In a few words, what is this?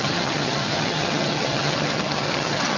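sizzling griddle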